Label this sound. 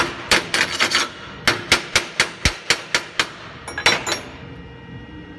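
chipping hammer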